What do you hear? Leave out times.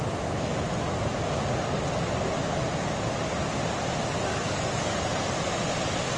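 Heavy ocean surf breaking on a reef: a loud, steady rush of white water with no let-up.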